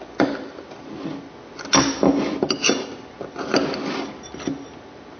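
Steel screwdriver tip and a small nut clinking against a metal parts bowl: a series of sharp metallic clinks with brief ringing, the loudest about one and a half seconds in.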